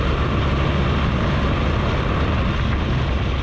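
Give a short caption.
Suzuki FZ 50 moped's small two-stroke single-cylinder engine running at a steady cruise while the bike rolls along a dirt track, together with a steady rush of wind and road noise.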